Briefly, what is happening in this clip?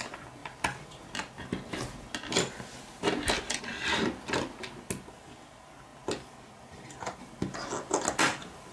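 Plastic K'nex rods and connectors clicking as they are snapped together, with pieces tapped and set down on a wooden table: irregular, scattered clicks.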